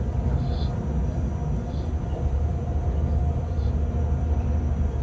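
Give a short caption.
Cab of a moving freight train: the steady low rumble of the train running along the track. Short high-pitched sounds come now and then.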